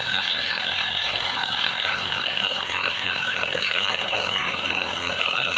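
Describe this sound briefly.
Minneapolis-Moline U tractor's four-cylinder engine running steadily under load as it pulls a weight-transfer sled.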